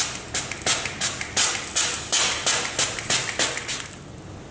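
A run of sharp metallic clicks from handling tooling at the lathe, coming irregularly about three a second and stopping about four seconds in.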